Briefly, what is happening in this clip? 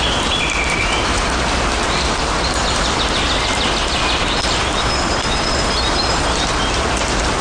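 Steady hiss of rain falling in a forest.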